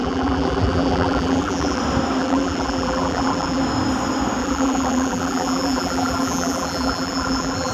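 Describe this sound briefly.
Electric metro train pulling into the platform and braking to a stop.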